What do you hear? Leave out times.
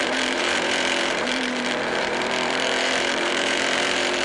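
Motorcycle engine running at road speed under wind rush. Its pitch falls and rises as it slows for bends and accelerates out of them.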